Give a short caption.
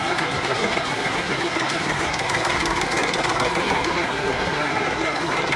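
Tractor engine running steadily at idle with a rapid, even clatter.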